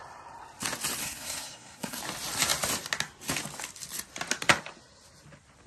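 Irregular crinkling and rustling in bursts, starting about half a second in, with a sharp click about four and a half seconds in.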